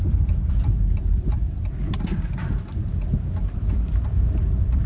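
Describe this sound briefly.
Car driving slowly, heard from inside the cabin: a steady low road and engine rumble, with light ticks scattered through it.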